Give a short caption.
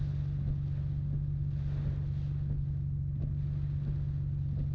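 Nissan R32 Skyline GT-R's twin-turbo straight-six running at low speed with a steady low drone heard inside the cabin.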